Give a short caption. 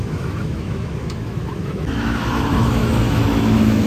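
Urban street traffic.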